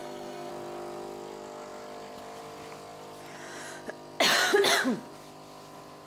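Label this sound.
appliance hum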